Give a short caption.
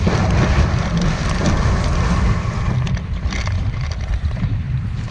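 Wind buffeting the microphone and water rushing and hissing past the hulls of a Hobie 16 catamaran sailing at speed.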